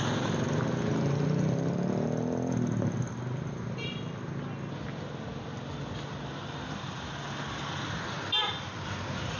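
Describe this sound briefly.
Road traffic going by.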